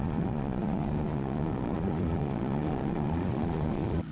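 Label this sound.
motorcycle engine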